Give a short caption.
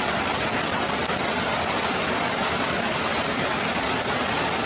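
Heavy rain falling steadily on broad forest leaves, an unbroken downpour.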